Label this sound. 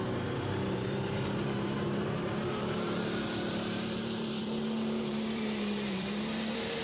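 tractor engine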